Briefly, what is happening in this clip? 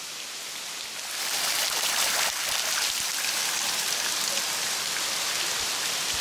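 Waterfall pouring and splashing onto rock.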